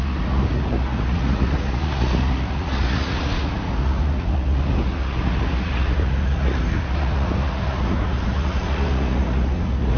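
Wind rumbling on the microphone, a steady low buffeting over outdoor street ambience.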